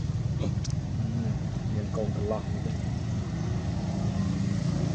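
A steady low hum like an idling motor, with a few short high squeaks from a young long-tailed macaque about two to two and a half seconds in.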